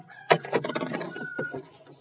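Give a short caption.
Screwdriver turning rusty screws out of a refrigerator's plastic inner liner: scattered clicks and scraping.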